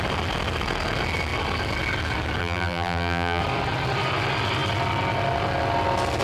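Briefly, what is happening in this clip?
Loud, distorted live band playing electric guitar and drums, heard as a steady wall of noise with no clear beat.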